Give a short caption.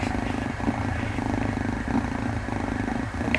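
Grey-and-white kitten purring steadily as it is stroked, with a couple of faint clicks.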